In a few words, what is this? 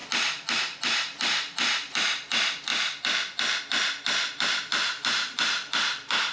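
impact wrench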